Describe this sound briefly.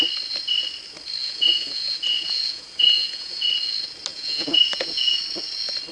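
Night insects calling: a steady high-pitched drone.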